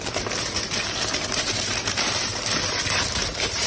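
Clear plastic wrapping and a paper mailer crinkling and crackling as they are handled and pulled open by hand to take out an iPad cover, in quick irregular crackles.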